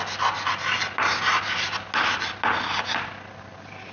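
Chalk writing on a blackboard: scratchy strokes broken by a few sharp taps as the chalk strikes the board, dying down near the end.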